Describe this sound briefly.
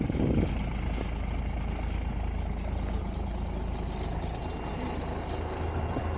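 The diesel engine of an M939A2 military cargo truck idling steadily.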